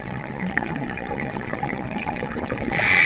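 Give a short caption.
Scuba breathing heard underwater.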